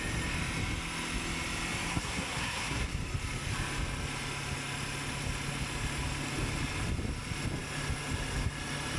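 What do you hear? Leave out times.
Kawasaki Versys-X 300 parallel-twin motorcycle engine, quieter while slowing and idling at a stop.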